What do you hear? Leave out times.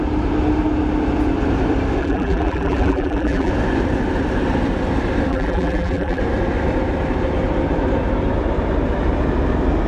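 TEP70BS diesel locomotive moving past at low speed at the head of a passenger train, its engine running with a steady drone.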